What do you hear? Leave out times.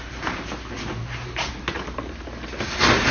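Scissors snipping through the packaging of a boxed Nerf blaster, with cardboard and plastic rustling as the box is handled.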